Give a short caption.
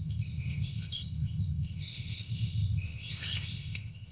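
Caged lovebirds chattering in rapid high-pitched bursts with short breaks.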